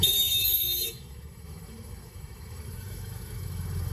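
Street traffic rumbling steadily, with a brief loud high-pitched tone lasting about a second near the start.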